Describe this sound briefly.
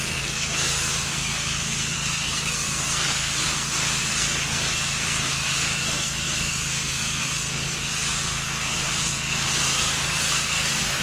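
Pressure washer running steadily, its engine drone under the loud hiss of the high-pressure water jet from the wand blasting grime off concrete.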